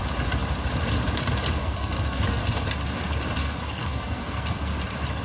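Deutz-Fahr tractor's diesel engine running steadily under load while it drives a rear-mounted rotary tiller through dry soil: a continuous low rumble with scattered short clicks and knocks.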